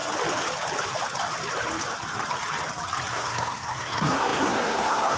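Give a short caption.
Steady rushing and splashing of floodwater.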